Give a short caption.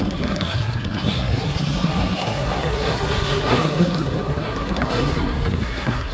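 Strong wind buffeting the microphone over a rough, choppy sea, with water sloshing around a jet ski. The noise is steady throughout.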